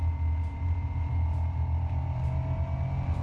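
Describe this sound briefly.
1991 Honda NSX's mid-mounted 3.0-litre V6 heard from inside the cabin at track speed, its note rising and falling through the corners over heavy road and wind rumble.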